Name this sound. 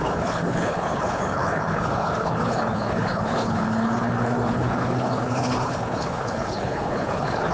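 engine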